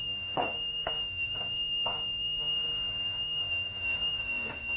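Stovetop kettle whistling at the boil: one steady high tone that sags in pitch and dies away near the end. A few light knocks sound through it.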